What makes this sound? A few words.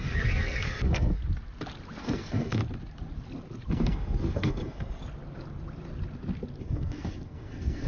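wind noise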